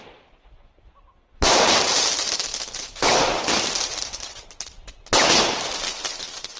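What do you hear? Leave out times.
Weco "Happy Sky" consumer fireworks battery firing.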